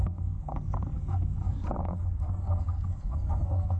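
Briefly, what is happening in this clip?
A steady low rumble, with light clicks and rustles of hands twisting electrical wires together in a wire connector, and a few faint bird chirps now and then.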